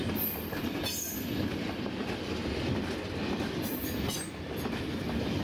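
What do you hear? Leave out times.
Freight train wagons rolling past, wheels clattering over the rail joints with occasional wheel squeal.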